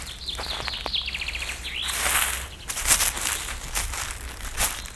otterlo, houtkampweg, kröller-müller museum - steps on dry leaves
in the museum park, walking on dry leaves
international soundmap : social ambiences/ listen to the people in & outdoor topographic field recordings
houtkampweg, kröller-müller museum, park